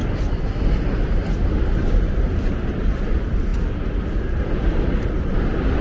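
Outdoor city noise: a steady low rumble with no distinct events.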